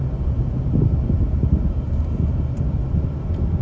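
Steady low road rumble of a car driving through a road tunnel, heard from inside the cabin.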